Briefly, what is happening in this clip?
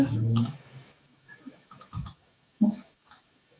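Computer mouse clicking several times in short groups while folders are opened.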